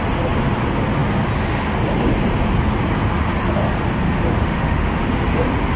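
Steady rumble of road traffic on the elevated highways, an even wash of noise with no distinct events.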